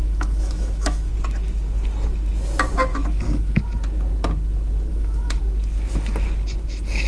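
Scattered light clicks and taps of a 150W soldering iron's tip and steel pliers against a metal battery post on a circuit board, with a couple of short scraping rustles, over a low steady hum.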